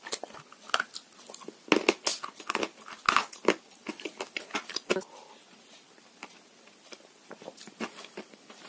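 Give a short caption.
Close-up biting and chewing of edible chalk and Uzbek clay.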